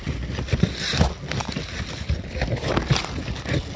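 Irregular footsteps and scuffs on an asphalt-shingle roof, with a low rumble on the microphone.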